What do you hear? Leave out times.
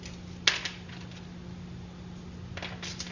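Diced hash brown potato cubes clicking and rustling against each other and the aluminium foil lining of a baking sheet as they are spread by hand. There are scattered light clicks.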